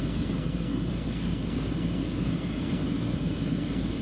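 Steady low rumble inside the cabin of a Boeing 737-800, from its CFM56-7B engines and the air rushing past the fuselage, heard at a window seat over the wing.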